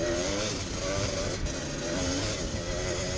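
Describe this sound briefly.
Trail motorbike engine being ridden, its revs rising and falling again and again.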